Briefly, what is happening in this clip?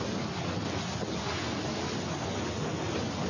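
Snowstorm wind blowing across a phone's microphone: a loud, steady rushing noise that swells slightly in places.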